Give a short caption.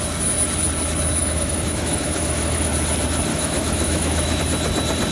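Small helicopter running with its rotor turning: a steady low engine and rotor hum.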